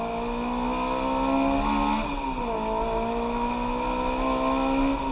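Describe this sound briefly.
Honda S2000's four-cylinder engine heard from inside the cabin under hard track driving, rising in pitch as it revs out and dropping sharply at each gear change or braking point, over steady road and wind noise.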